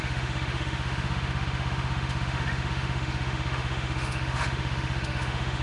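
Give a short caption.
Wood-Mizer LX25 sawmill's gas engine idling steadily.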